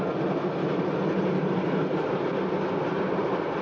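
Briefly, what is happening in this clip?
Tram running along its track: steady noise of the car and its wheels on the rails.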